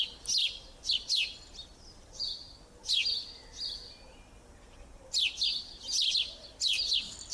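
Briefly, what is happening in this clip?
A small bird chirping.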